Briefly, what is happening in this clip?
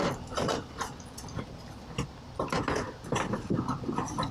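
Irregular clicks, knocks and light rattles of hands fitting a thin quarter-inch plywood board and handling amplifier cables on the car floor.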